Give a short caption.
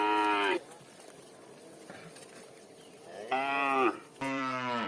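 Cattle mooing: four moos.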